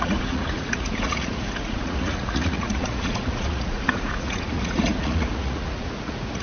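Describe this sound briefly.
Kayak paddling on a river.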